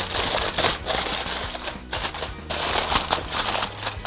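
Aluminium foil crinkling and crackling as hands press and crimp it down around a springform pan, with a few brief pauses.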